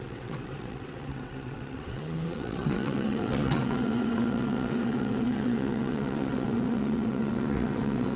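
Rear-loader garbage truck's engine stepping up from idle about two and a half seconds in and holding a steady higher speed, the revving that drives the hydraulic compactor as it packs the load.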